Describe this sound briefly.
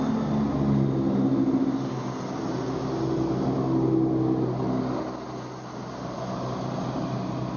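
Class 168 diesel multiple unit's underfloor diesel engines working hard as the train pulls away from the platform.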